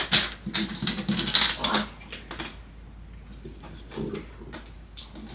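Small plastic Lego bricks clicking and rattling as they are picked through and pressed together on a tabletop. The clicks are busy for the first couple of seconds, then sparser and fainter.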